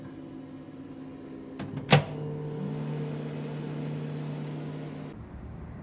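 A sharp click about one and a half seconds in, then a microwave oven running with a steady hum that cuts off suddenly shortly before the end.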